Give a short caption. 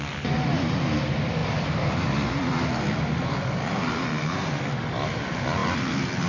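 Several motocross bike engines racing and revving, their pitches rising and falling over one another as the bikes accelerate and pass.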